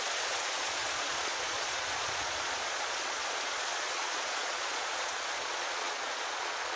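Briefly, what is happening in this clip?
Floodwater rushing and churning across a flooded road: a steady, loud hiss of fast-moving water.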